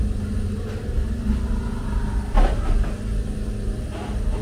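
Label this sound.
ride car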